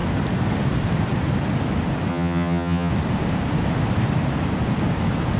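Ocean surf breaking on a rocky shore: a steady wash of waves with a deep rumble underneath.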